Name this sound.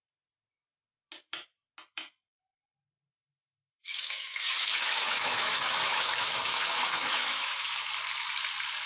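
frying oil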